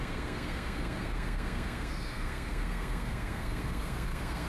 Sec., Zhuangbin Rd., Zhuangwei Township - At the roadside
At the roadside, In front of the convenience store, Traffic Sound
Sony PCM D50+ Soundman OKM II